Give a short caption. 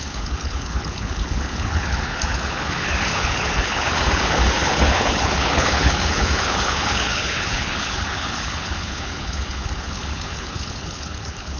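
Steady rain falling during a thunderstorm.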